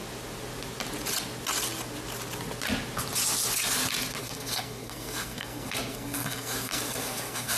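Cardboard trading cards being flipped and slid against one another by hand: irregular light clicks and swishes as each card is moved through the stack.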